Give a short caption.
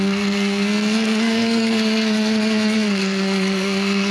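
Electric multicopter's motors and propellers running with a steady droning whine, the pitch rising and falling a little as the throttle changes.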